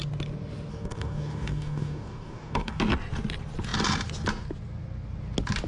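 Clicks and rustling of a wiring harness and plastic connector being handled and pushed through a motorcycle's plastic fairing. The clicks come in a cluster about two and a half seconds in and again near the end, over a steady low hum.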